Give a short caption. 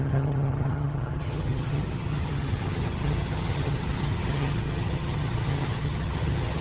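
Light aircraft's piston engine and propeller droning steadily, heard inside the cabin in flight along with the rush of air past the airframe.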